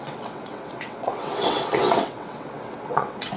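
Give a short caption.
Slurping ramen soup straight from the bowl: about seven loud slurps at irregular intervals, with small mouth and bowl clicks in between.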